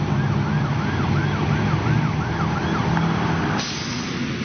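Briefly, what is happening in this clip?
Fire engine's diesel engine running steadily.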